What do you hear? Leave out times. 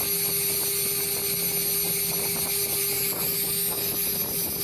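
CNC engraving machine spindle running while its bit engraves lettering into aluminium composite panel (ACP): a steady, unbroken whine over the noise of the cut.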